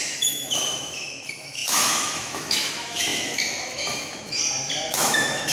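Badminton rally in a large hall: rackets striking the shuttlecock and players' shoes squeaking on the court, several short sharp sounds a second.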